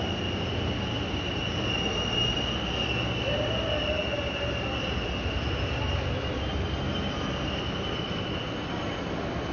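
Steady running noise of jaggery-plant machinery: a low rumble with a constant high-pitched whine over it.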